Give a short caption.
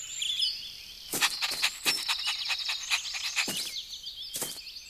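Garden ambience of small birds chirping.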